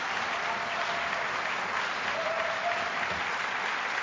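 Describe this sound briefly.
Large audience applauding steadily, many people clapping at once.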